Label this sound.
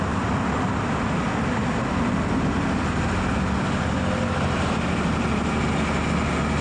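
truck engine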